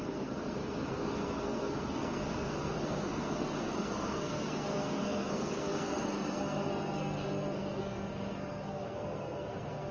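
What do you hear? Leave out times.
Class 43 HST power car's diesel engine working as the Midland Pullman train pulls away from the platform. Its steady drone slowly fades while the coaches roll past.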